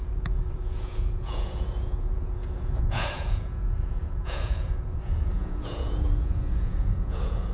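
A man breathing hard, out of breath just after finishing a shuttle-run beep test: about five heavy breaths, one every second and a half or so, over a steady low rumble.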